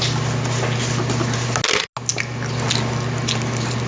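A small child chewing a soft sandwich, with faint wet mouth clicks over a steady low hum. A short cluster of louder clicks comes just before two seconds in, then the sound cuts out for a moment and the hum returns.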